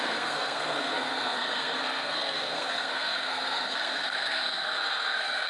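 O gauge model diesel locomotive hauling a train of vans along the track: a steady mechanical running noise, with a faint low hum that fades out shortly before the end.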